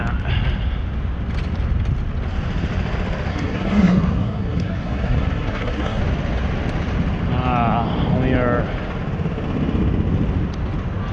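Wind and road rumble on a bicycle-mounted action camera while riding across pavement, with a louder thump about four seconds in.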